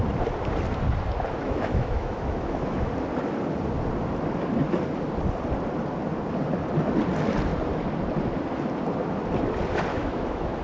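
Moving river water rushing through rapids, with wind buffeting the microphone. A kayak paddle dips into the water about every two and a half seconds.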